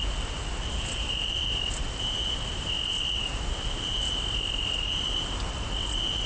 Ellend, Hangfarm, Magyarország - Crickets of the nightfall
High-pitched crickets over mass of crickets sound in a small forest. One can listen to them only on the end of the day.
Dél-Dunántúl, Dunántúl, Magyarország, 6 September 2019